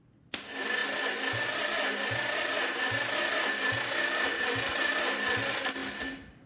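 Continental flathead four-cylinder engine cranked over on its starter motor for about five and a half seconds: a steady starter whine with a regular low pulse, about three every two seconds, from the compression strokes. It is a wet compression test on one cylinder, which comes up to only about 67 PSI against just under 100 on another cylinder.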